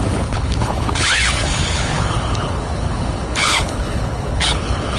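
Electric motor of a remote-control Monster Jam Megalodon toy truck whirring in four short spurts as the throttle is blipped, its wheels spinning in the snow.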